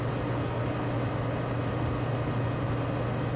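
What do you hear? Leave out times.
Steady low machinery hum from running rooftop equipment.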